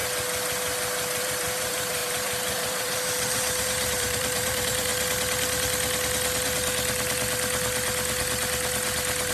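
A LEGO oscillating flat-four vacuum engine running fast on vacuum-cleaner suction drawn through a hose. A steady rush and a constant whine come from the vacuum, over a rapid, even clatter from the plastic cylinders and crank.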